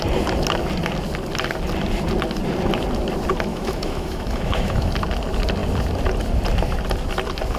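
A loaded mountain bike rolling over a rough track: a steady rumble of tyres and wind noise, with many small clicks and rattles. It cuts off suddenly near the end.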